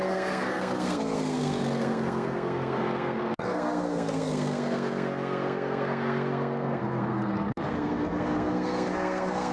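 Mercedes-Benz SLS AMG GT3's naturally aspirated 6.2-litre V8 running hard as the race car goes by, its engine note falling in pitch as it passes. The sound breaks off briefly twice, joining three short pass-bys.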